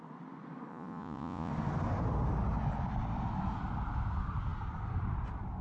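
A car passing on the road, its tyre and engine noise swelling to a peak about one and a half seconds in and then slowly fading away.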